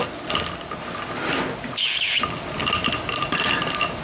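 Small plastic LOL Surprise pet toy squeezed under water: air escaping from it makes squeaky, chirpy sounds, like tweeting. A short hissing burst about two seconds in, followed by a run of quick squeaks.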